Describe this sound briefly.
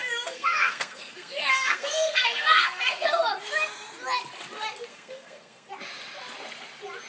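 Children shouting and chattering as they play in an above-ground pool, with some water splashing.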